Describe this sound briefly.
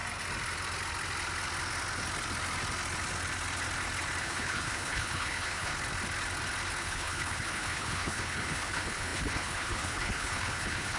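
Chevrolet Suburban's V8 diesel engine idling steadily, heard up close in the open engine bay.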